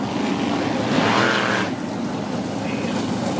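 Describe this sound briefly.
Winged dirt-track sprint cars' V8 engines, several cars lapping the oval, their pitch rising and falling as they accelerate out of the turns and lift into them.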